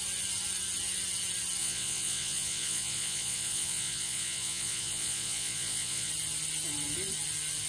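Koozer XM390 rear hub freewheeling: the wheel spins while the cassette stays still, and the freehub's pawls ratchet in a steady, fast, high-pitched buzz.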